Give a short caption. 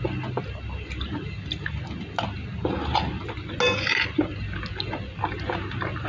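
Chewing and biting of cooked vegetables, with frequent short sharp clinks of a metal spoon against a glass bowl.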